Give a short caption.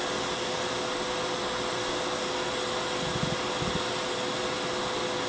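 Hot air rework station blowing at its highest air setting: a steady rush of air with a steady hum, as it heats a TDP158 chip to melt its lead-free solder for removal.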